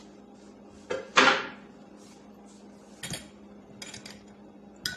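Kitchenware clattering: one loud clatter with a ringing tail about one and a half seconds in, then a few short clinks of a metal spoon and fork against a glass salad bowl as the salad is tossed.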